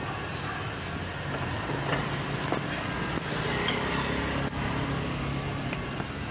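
Street traffic ambience: motor vehicle engines running with a steady low rumble, with a few short sharp ticks over it.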